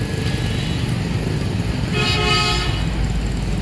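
Road traffic running steadily, with a vehicle horn sounding once for just under a second about two seconds in.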